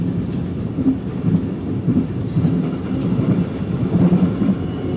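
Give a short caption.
Autozug car-transport train running on the rails: a steady rumble with a busy clatter of irregular knocks.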